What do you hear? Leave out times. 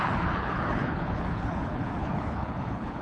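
Motorway traffic: articulated lorries and cars passing at speed.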